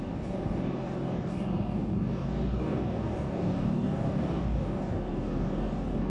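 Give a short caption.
Mercedes-Benz Conecto city bus heard from inside the cabin, its OM936 straight-six diesel with Voith automatic gearbox under load.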